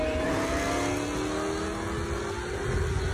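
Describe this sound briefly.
V8 muscle-car engine pulling hard under acceleration.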